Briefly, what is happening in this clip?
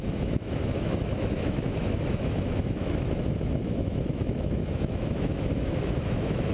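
Suzuki GS500's air-cooled parallel-twin engine running steadily at road speed on a ridden motorcycle, mixed with wind rushing over the microphone.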